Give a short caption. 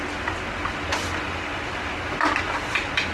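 Irregular clicks and knocks of hard parts being handled on a computer cart's monitor mount and cabling.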